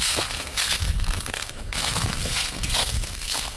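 Footsteps crunching and rustling through a thick layer of dry fallen leaves at a walking pace.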